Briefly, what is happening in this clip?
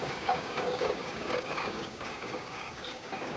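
A Darjeeling Himalayan Railway narrow-gauge saddle-tank steam locomotive working past with its wagons.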